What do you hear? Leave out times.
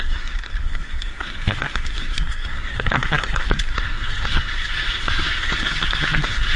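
Mountain bike rolling over loose slate stones: the tyres crunch on rock and set off a steady scatter of clicks and rattles from stones and the bike, over a low wind rumble on the camera microphone and a steady high buzz.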